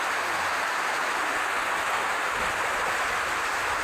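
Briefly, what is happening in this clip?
Steady rush of a waterfall's falling water.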